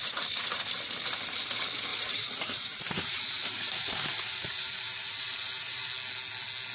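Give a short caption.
Small battery motors of plastic toy trains whirring steadily.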